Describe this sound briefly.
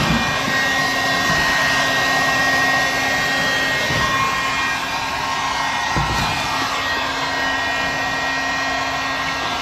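Electric heat gun blowing steadily with a constant fan hum, heating stretched vinyl wrap film so it shrinks back to its original shape before trimming.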